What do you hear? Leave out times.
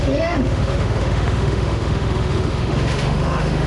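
Engine of a motor vehicle running steadily as it travels along a road, its pitch stepping up and down with speed changes.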